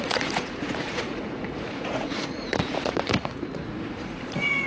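Rustling of a jacket against a body-worn camera, with several sharp knocks close to the microphone, the loudest a quick cluster of three or four a little past halfway. A short high cry sounds near the end.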